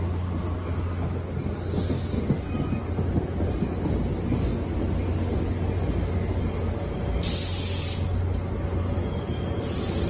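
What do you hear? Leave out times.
NJ Transit passenger coaches rolling past along the platform, a steady low rumble of wheels on the rails as the train slows.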